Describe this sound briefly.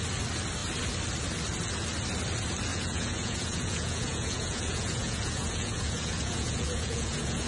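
Heavy rain pouring down on pavement and road, a steady, even hiss throughout.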